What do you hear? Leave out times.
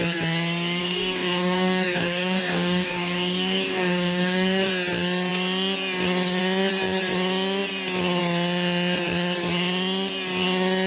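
Two-stroke brush cutter running at high throttle.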